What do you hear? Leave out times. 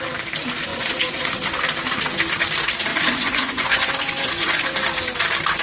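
Thin waterfall, a single narrow stream falling down a stone wall and splashing steadily onto the stones below, with a constant hiss full of small splashes.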